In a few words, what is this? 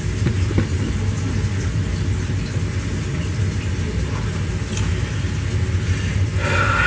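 hum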